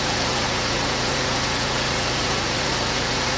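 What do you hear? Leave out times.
Briggs & Stratton V-twin lawn tractor engine running steadily at a constant speed.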